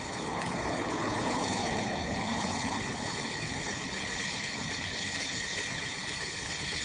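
Steady, even noise of a distant Ffestiniog Railway narrow-gauge steam locomotive approaching with its train, fading in at the start.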